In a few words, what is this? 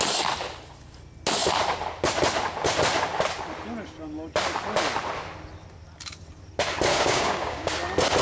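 handgun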